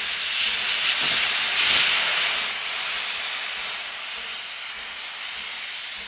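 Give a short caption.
Steam locomotive setting off with steam blowing from its cylinders.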